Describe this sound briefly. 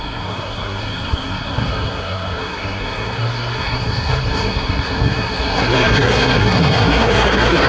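Nottingham Express Transit Bombardier Incentro tram, number 212, running along street track with a low motor hum and wheel-on-rail noise.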